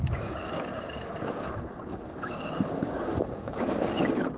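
Axial SCX10 RC crawler driving through wet slush and mud: its brushed 55-turn electric motor and gearing give a faint high whine over the noise of the tyres churning.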